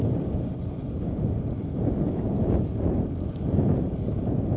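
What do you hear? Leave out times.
Wind rumbling over the microphone of a bicycle-mounted camera while riding on a paved road, with tyre noise underneath.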